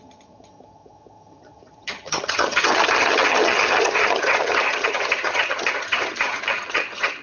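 Small audience applauding. The applause starts suddenly about two seconds in after a quiet moment, with single sharp claps standing out in the mass, and it begins to thin out near the end.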